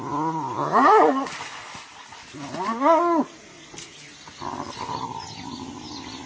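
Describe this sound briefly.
Two hyenas fighting.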